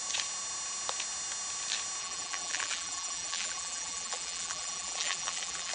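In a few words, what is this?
crutches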